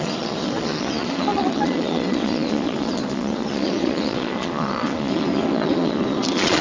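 Chicken wings flapping in a quick flurry of beats about six and a half seconds in as a hen flies up. Before that there is only a steady low background noise.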